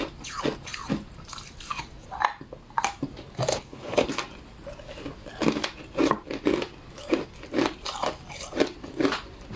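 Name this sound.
eating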